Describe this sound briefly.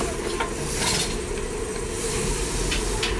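Ride noise from an e-bike on pavement: a steady low rumble of the tyres and the moving bike.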